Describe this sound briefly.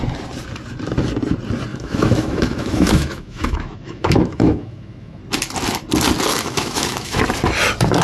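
A cardboard model-kit box being opened and unpacked by hand: irregular rustling, crinkling and tearing of paper and packaging, broken by sharp knocks and clicks.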